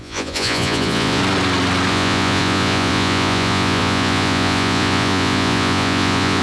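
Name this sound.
lawnmower engine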